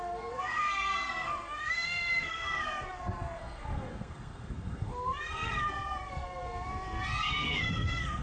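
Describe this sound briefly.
Two male cats caterwauling at each other in a territorial standoff: long, drawn-out yowls that waver up and down in pitch, in several bouts with short pauses between them.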